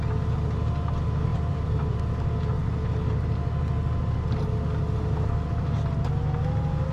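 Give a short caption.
Tractor diesel engine running steadily under load while pulling a mounted reversible plough through the soil.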